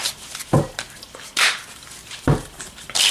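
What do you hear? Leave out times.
A deck of tarot cards shuffled by hand.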